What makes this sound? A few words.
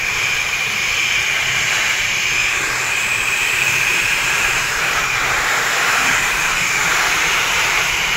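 hose spray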